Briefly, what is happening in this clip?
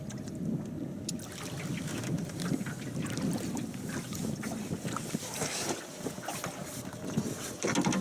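Water splashing and knocking around a small fishing boat on a river.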